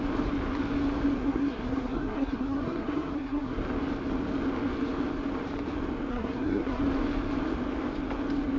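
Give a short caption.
Mountain bike rolling steadily along asphalt: a continuous low tyre hum over a rumble of road and air noise, swelling a little now and then with speed.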